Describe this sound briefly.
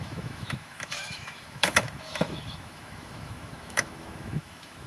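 A few sharp clicks and knocks from around a parked Cessna 172 with its engine not yet running.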